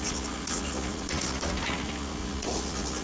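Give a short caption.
Chalk writing on a blackboard: faint, scattered taps and scratches of the chalk stroking out words.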